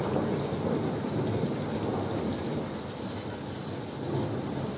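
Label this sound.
thunderstorm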